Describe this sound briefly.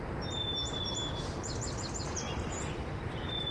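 Songbirds singing in woodland.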